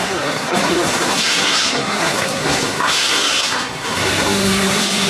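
Tosaden tram 604 running along street track, heard from inside the cab: steady rolling and running noise with a few brief hisses, and a steady low hum setting in near the end.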